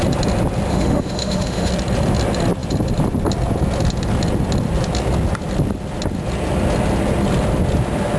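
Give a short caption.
Steady rumble of an open cart driving on a paved road, with wind buffeting the microphone.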